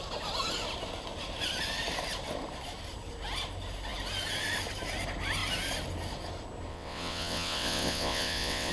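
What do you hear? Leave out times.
Radio-controlled monster trucks' motors and gears whining.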